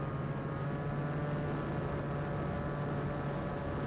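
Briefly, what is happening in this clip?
Polaris Indy Trail snowmobile's Rotax 503 two-stroke twin running under way.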